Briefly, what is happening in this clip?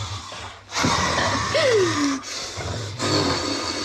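A man and a dog growling and snarling at each other in rough, breathy bursts.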